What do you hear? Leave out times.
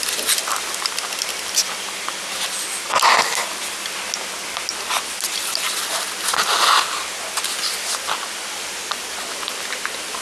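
Embroidery needle punching through fabric held taut in a wooden hoop and pearl cotton thread drawn through it with short rasps.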